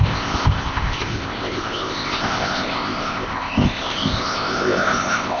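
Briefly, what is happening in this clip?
1/10 scale electric RC buggies with Tamiya Sport Tuned brushed motors racing on a dirt track: a whine that rises and falls as the cars accelerate and slow, with several short thumps.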